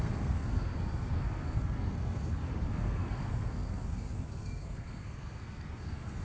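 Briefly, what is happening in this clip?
Outdoor field ambience.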